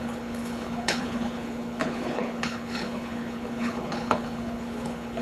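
Long metal spoon stirring agar in hot water in an aluminium pot, with light, irregular clinks against the pot's side every second or so. A steady low hum sits underneath.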